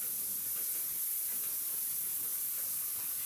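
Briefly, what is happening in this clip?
Steam locomotive letting off steam: a loud, steady high hiss.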